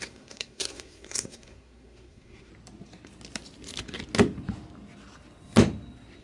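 Trading cards and their wrappers or plastic holders being handled by hand: short, scattered crinkling and tearing sounds, the loudest about five and a half seconds in.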